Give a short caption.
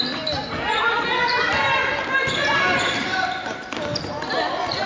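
A basketball bouncing on a hardwood gym floor under loud, echoing voices of spectators and players.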